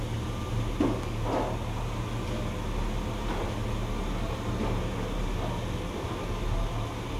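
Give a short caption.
Diesel multiple unit standing at the platform with its engine idling, a steady low hum.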